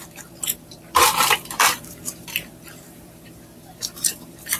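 Close-up mouth sounds of people eating fast-food burgers: chewing and wet lip smacks. There are a couple of louder noisy bursts about a second in, then a quiet stretch and a few small clicks near the end.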